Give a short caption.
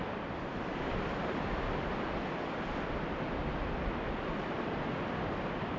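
Wind blowing across the microphone, with a steady low rumble, over the even wash of surf breaking on a sandy beach.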